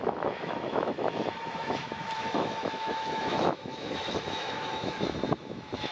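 Airbus A319 jet airliner on final approach: steady rushing jet engine noise with a thin whine in it, buffeted by wind on the microphone. The level drops abruptly about halfway through and again near the end.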